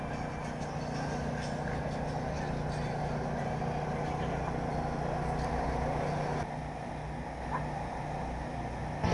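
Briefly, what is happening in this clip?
An engine running steadily at one unchanging pitch, a low drone.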